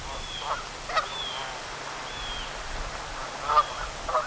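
Geese honking in short calls, a few in the first second and more again near the end, with a small bird's thin, high whistled notes about once a second.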